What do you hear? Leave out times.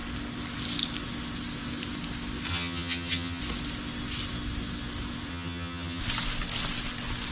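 Dry garlic foliage crackling and rustling and soil crunching as garlic plants are gripped and pulled up by hand.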